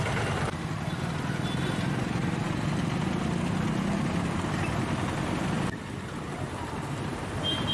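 Road traffic noise: a steady rumble of passing vehicles on the street, with a short high beep near the end.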